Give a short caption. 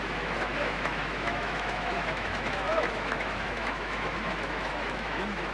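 A concert audience applauding steadily, with voices in the crowd.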